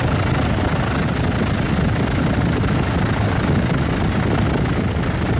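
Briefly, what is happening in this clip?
Steady drone of a helicopter's engine and rotor heard from inside the cabin, a low rumble under an even hiss.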